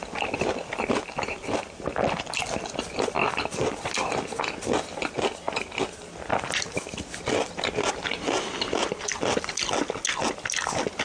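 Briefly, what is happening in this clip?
Close-miked chewing and crunching of boneless fried chicken, with irregular crisp crackles from bite to bite.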